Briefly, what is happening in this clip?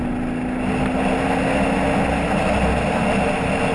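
Off-road vehicle's engine running at a steady cruise over a dirt track, with a continuous noisy rush of tyres and wind. The engine pitch rises gently a couple of times, and a few sharp knocks come from bumps.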